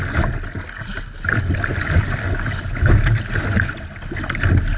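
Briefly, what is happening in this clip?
Plastic whitewater kayak paddled through river rapids: water rushing against the hull and paddle blades splashing in and out with each stroke, heard muffled through a bow-mounted action camera's housing.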